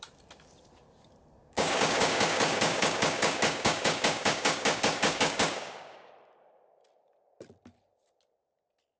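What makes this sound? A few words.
rifle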